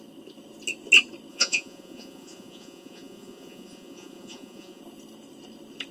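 A person eating, with a few sharp wet smacks and clicks about a second in and one more near the end, over a steady low room hum.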